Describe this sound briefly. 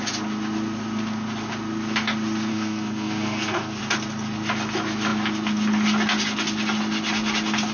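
Small irregular clicks and rustles of pen-and-paper handling over a steady low hum.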